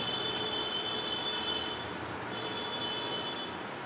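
Chalk writing on a blackboard, with a high thin squeal in two stretches of a second or two each, over steady room noise.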